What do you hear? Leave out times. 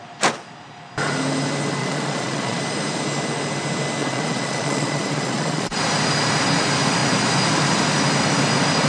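A low hum with a few scattered clicks.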